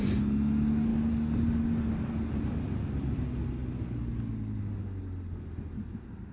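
Benelli TRK 502X's parallel-twin engine pulling away after a stop: its note holds steady under throttle for about two seconds, then slowly drops in pitch and level as the throttle eases off.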